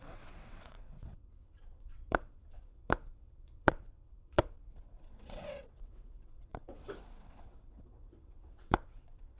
Sound effects > Objects / House appliances
Sound of chopping on cutting board and moving chopped items aside at the end.
soundeffect, soundscape, effect